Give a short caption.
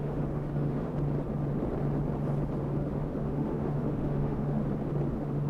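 Wind noise on the microphone of a camera mounted on the roof of a moving car, over steady road and tyre noise with a constant low drone, the whole turned well down.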